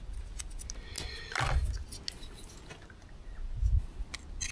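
Handling clicks of plastic Quad Lock motorcycle mount parts being fitted together by hand: one sharp click about a second in, then several smaller clicks and soft bumps.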